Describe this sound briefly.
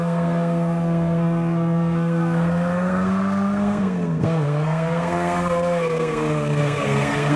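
Chevy S-10 pickup doing a burnout.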